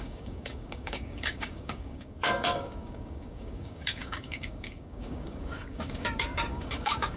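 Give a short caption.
Kitchenware clinks and eggs tapped on the rim of a small cup.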